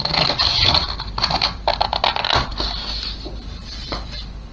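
Scissors cutting through a sheet of thin card: a run of snips and crackles of paper, the loudest snip about two and a half seconds in, then only faint handling.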